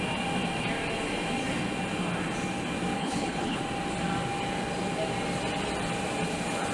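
JR West 500 series Shinkansen pulling into the station, its cars rushing past along the platform with a steady, loud rush and rumble. A steady whine runs through it.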